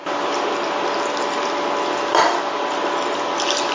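Milk simmering with vermicelli in a nonstick pan, a steady hiss over a faint hum, with one sharp knock about two seconds in. Near the end, more milk is poured in from a jug.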